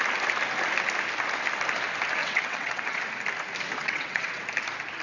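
Audience applauding: dense hand clapping that slowly fades toward the end.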